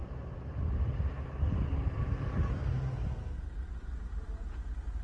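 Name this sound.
vehicle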